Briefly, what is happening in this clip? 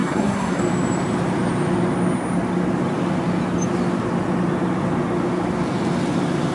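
Steady low mechanical hum, like an engine or machinery running, with an even hiss behind it.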